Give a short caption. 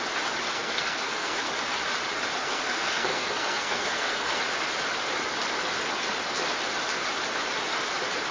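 Steady rain falling: a dense, even hiss with individual drops ticking now and then.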